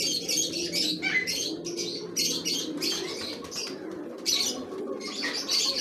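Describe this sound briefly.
A flock of domestic pigeons cooing continuously in a low murmur.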